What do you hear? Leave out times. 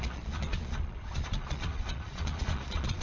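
Ford 390 V8 in a 1974 F-350 wrecker running unevenly just after catching on its first start in years, its uneven firing heard as irregular knocks, while fuel is sprayed into the carburettor to keep it going.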